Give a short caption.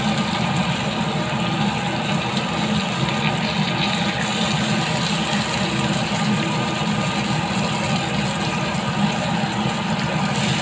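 Lamb chops sizzling in a cast-iron grill pan, with a steady, even hum underneath. Metal tongs take the chops out of the pan.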